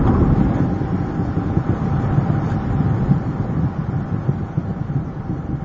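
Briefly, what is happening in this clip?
Steady rumble and rushing noise of the space shuttle Atlantis climbing under rocket power, fading gradually as it climbs toward solid rocket booster separation.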